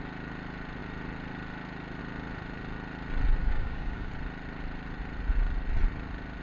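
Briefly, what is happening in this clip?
A portable generator runs steadily.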